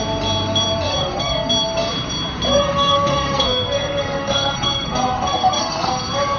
板橋農村公園, Ln., Wufeng Rd., Banqiao Dist. - Temple Ceremonies
Temple Ceremonies
Rode NT4+Zoom H4n